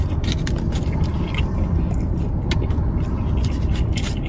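Close-up chewing of crispy fried chicken tenders: irregular crunches and wet smacking clicks, over a low steady hum.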